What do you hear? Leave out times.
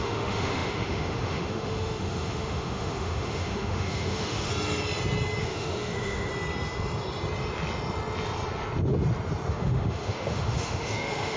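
KDS 450 flybarless radio-controlled helicopter flying, with a steady high whine from its electric motor and drive and the rotor blades whooshing in several swells as it manoeuvres.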